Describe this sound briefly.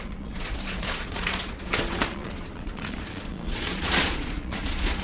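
Clear plastic bag crinkling and rustling in irregular bursts as a rack-mount audio interface is slid out of it by hand.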